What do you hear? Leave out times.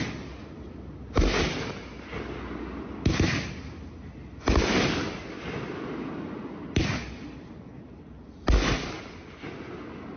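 A 500 g, 16-shot consumer fireworks cake (red tail to golden willow to white strobe) firing shot after shot.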